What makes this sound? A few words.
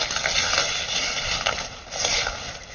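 footsteps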